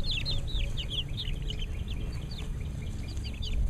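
Birds chirping: a steady run of short high calls, several a second, over a low rumble.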